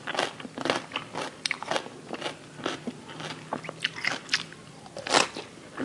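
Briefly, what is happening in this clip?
Close-miked crunching as a crisp cucumber spear is bitten and chewed.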